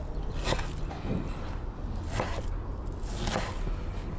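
Knife cutting raw meat into chunks on a wooden cutting board, the blade knocking sharply against the board a few times, roughly a second apart.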